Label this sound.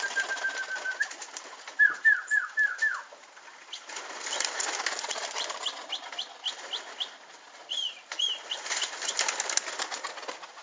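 pigeon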